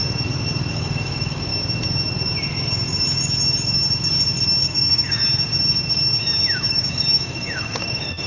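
Steady high-pitched insect drone holding two even tones, one pitched at twice the other, over a low background rumble. A few short falling calls come in the second half.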